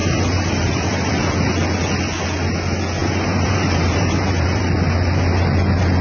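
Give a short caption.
Rough river water surging and splashing over the bow deck of a boat, a steady loud rush of water that keeps coming aboard. A steady low hum of the boat's engine runs beneath it.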